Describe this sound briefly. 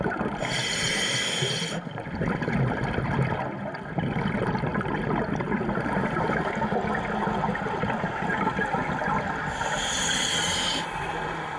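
Scuba regulator exhaust bubbles, heard underwater.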